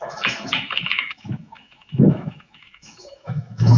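Computer keyboard typing, a quick run of key clicks about half a second to a second in, followed by a short low sound about two seconds in and a longer, louder noisy sound starting near the end.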